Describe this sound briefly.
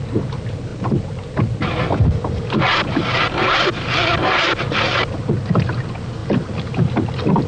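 Irregular knocks and clatter of gear being handled at a weir pile-driver rig.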